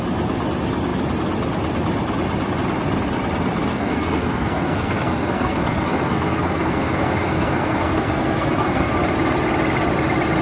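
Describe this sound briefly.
Gleaner combine harvester running steadily under load while cutting and threshing soybeans: a dense, even machine drone with a steady hum.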